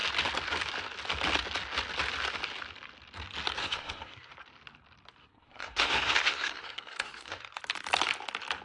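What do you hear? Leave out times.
Toy packaging being unwrapped, crinkling and tearing.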